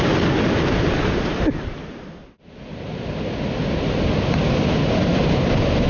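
Rushing, churning water at a weir as a cast net is hauled out, fading out about two seconds in, with a short sharp sound just before. It then fades back into a steady outdoor rush of river water and wind.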